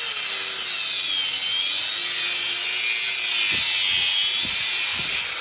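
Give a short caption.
Angle grinder cutting through a metal bicycle frame tube.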